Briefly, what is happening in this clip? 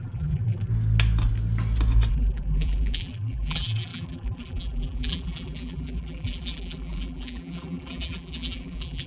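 Cooked crab leg being pulled apart by hand to get the meat out: scattered small clicks and cracks of shell, with soft squishes of meat.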